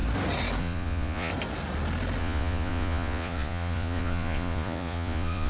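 Komatsu D65P bulldozer's diesel engine running under load as it pushes rock and dirt with its blade, a steady low rumble with occasional short metallic squeaks and clanks.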